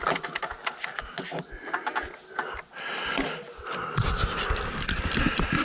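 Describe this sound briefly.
YT Decoy 29 mountain bike rolling over a dirt and gravel track, rattling with many irregular clicks and knocks from the rough ground.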